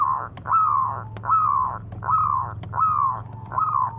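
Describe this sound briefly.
Zebra dove (perkutut) calling.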